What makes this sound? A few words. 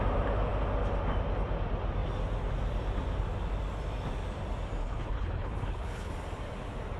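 diesel train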